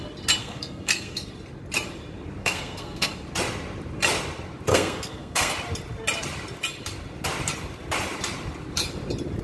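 Construction-site hammering: sharp, ringing blows, irregular, about one to two a second, over a steady low rumble of site machinery.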